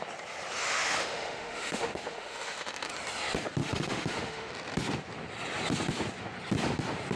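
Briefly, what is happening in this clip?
Fireworks finale: a dense, unbroken barrage of aerial fireworks launching and bursting.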